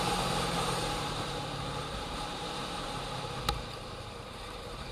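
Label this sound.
engine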